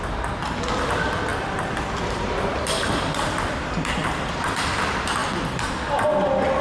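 Table tennis rally: the ball clicking off paddles and table in a quick, irregular series of hits.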